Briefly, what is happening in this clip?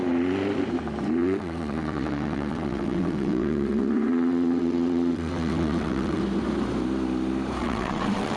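A VW-engined sandrail's engine revving hard, its pitch rising and falling several times as it accelerates and lets off.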